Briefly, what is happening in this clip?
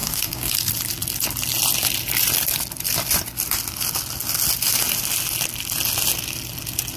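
Plastic shrink-wrap on a DVD case crinkling and crackling, louder and quieter by turns, as it is picked at and peeled off by hand.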